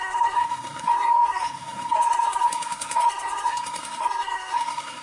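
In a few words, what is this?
level crossing buzzer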